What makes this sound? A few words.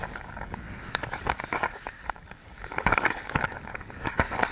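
skis on snow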